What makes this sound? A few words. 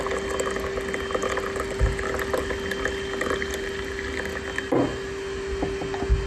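pouring liquid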